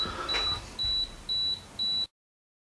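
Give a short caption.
Canon 5D Mark III self-timer beeping in a countdown.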